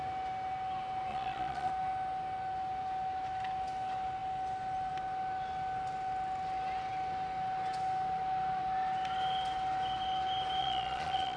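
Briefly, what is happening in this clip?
Railway level-crossing warning alarm sounding one steady, unbroken high tone, the signal that a train is approaching and the crossing is closed.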